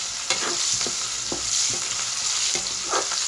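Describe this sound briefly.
Fish pieces and onion frying in hot oil in an iron wok, a steady sizzle broken by many short clicks and scrapes of a ladle stirring against the pan.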